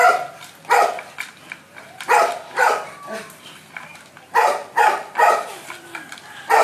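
A dog barking, about a dozen short barks coming in quick clusters of two to four with brief pauses between clusters.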